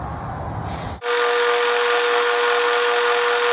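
Metal lathe running and turning down a metal bolt blank with a cutting tool: a steady whine with a high hiss. It starts suddenly a little over half a second in, after quieter room noise, and has a brief dropout near the end.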